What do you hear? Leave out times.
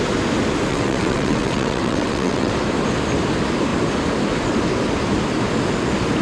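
Mountain stream cascading over boulders: a loud, steady rush of white water.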